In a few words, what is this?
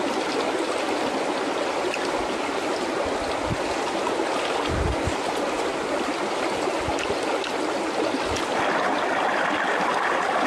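stream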